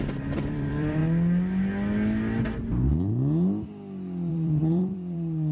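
Honda Civic EJ9's four-cylinder engine. It runs steadily under way for about three seconds with its revs creeping up, then is revved sharply, the revs falling back and blipped again about four and a half seconds in while the exhaust puffs smoke.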